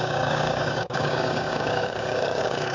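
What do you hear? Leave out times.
Scroll saw running steadily, its fine blade cutting a ring out of a wooden bowl blank at an angle.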